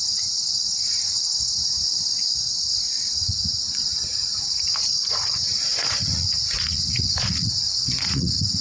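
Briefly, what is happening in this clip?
Steady high-pitched chorus of insects chirring in the fields, with some low rumbling on the microphone.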